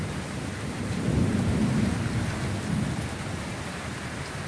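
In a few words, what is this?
thunder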